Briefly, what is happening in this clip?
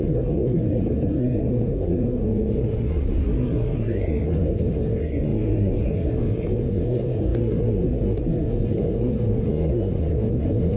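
Steady wind rushing over the camera microphone in paragliding flight, a loud low rumble that stays level throughout.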